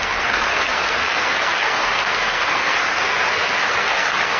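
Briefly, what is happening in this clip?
Large concert audience applauding steadily.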